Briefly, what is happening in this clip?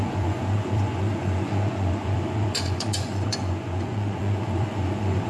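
Steady low mechanical hum.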